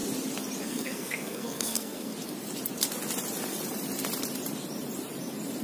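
Scattered short bird chirps and a few sharp clicks over a steady low background rumble; the sharpest click comes about three seconds in.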